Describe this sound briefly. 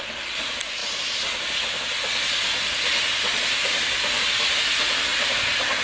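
Oil-fired X-class steam rack locomotive of the Nilgiri Mountain Railway approaching on the rack section: a steady steam hiss that grows louder as it draws nearer.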